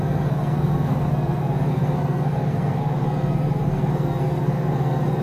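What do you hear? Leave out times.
Mercedes-Benz Citaro city bus under way, heard from inside the passenger cabin: a steady engine and drivetrain hum with road noise.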